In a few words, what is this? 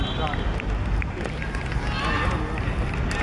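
shouting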